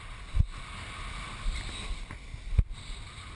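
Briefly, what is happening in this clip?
Wind buffeting a helmet- or head-mounted GoPro in its housing and water rushing past a kiteboard planing over choppy sea, a steady rushing noise with a deep rumble.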